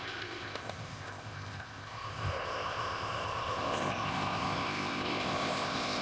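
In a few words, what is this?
tractor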